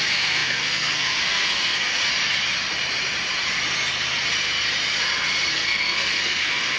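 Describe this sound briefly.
Canadian Pacific diesel-electric locomotives pulling a loaded grain train up a mountain grade, a steady, loud engine thrumming under load.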